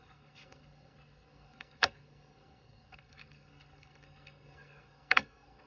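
BB gun's cocking lever being pumped: two sharp metallic clacks, one about one and a half seconds in and a quick double one near the end, over a faint steady background.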